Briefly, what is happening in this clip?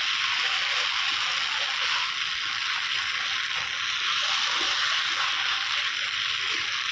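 Shredded-chicken filling sizzling in a nonstick frying pan while a silicone spatula stirs it, its leftover milky liquid being cooked down.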